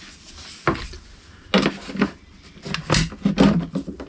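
Several short knocks and clatters of a metal hand tool being picked up and handled on a wooden workbench, the loudest a little past the middle.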